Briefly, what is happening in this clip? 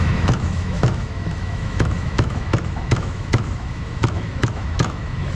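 Cleaver chopping meat on a wooden chopping block.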